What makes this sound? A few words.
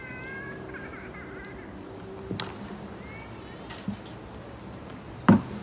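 bucket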